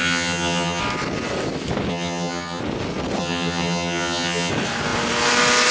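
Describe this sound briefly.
Fiat Seicento rally car's four-cylinder engine driven hard along the stage, its note mostly held steady.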